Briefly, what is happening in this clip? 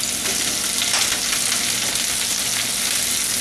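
Swiss chard leaves frying in hot coconut oil in a nonstick pan: a steady high sizzle with scattered crackles and pops as the leaves wilt down.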